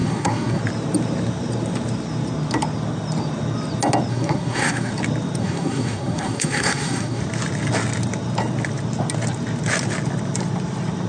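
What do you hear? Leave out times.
Scattered metallic clinks and taps of hand tools on the steel hardware of a Land Pride rotary cutter, as a cotter pin and nut are worked loose, with a few sharp, loud strikes. A steady low hum runs underneath.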